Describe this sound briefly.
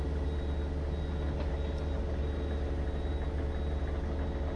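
Mini excavator's diesel engine running steadily, with a strong low hum.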